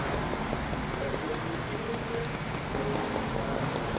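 Hairdressing scissors snipping rapidly and faintly, about five small clicks a second, as the blades close over and over while working along a held section of long hair from shorter to longer.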